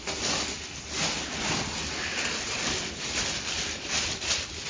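Clear plastic packaging crinkling and rustling in irregular bursts as plastic-wrapped cricket batting pads are pulled out of a kit bag.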